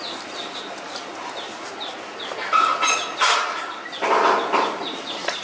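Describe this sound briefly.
Background chirping of birds, short repeated calls throughout.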